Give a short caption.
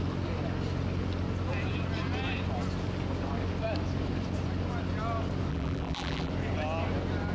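Open-air ballpark ambience: a steady low hum under faint, distant voices.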